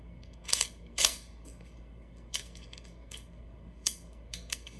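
Sharp plastic clicks from a Beyblade Burst top's parts, World Spriggan's layer and chassis, being twisted and locked together. There are about seven clicks, the two loudest close together about a second in, then scattered fainter ones.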